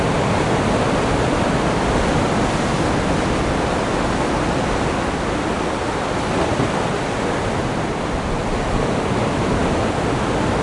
石城里, Toucheng Township - Sound of the waves
Sound of the waves, On the coast
Zoom H6 MS mic + Rode NT4